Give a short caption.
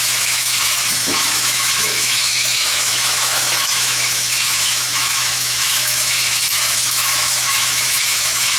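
Dense, continuous rattle of many tiny LEGO plastic parts tumbling in the LEGO model's turning mixer drum, over a steady low hum from its Power Functions motor.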